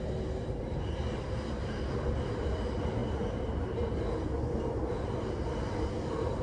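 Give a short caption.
Cabin noise of an MTR IKK-Train electric multiple unit running between stations.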